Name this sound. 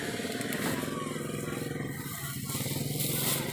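motorcycle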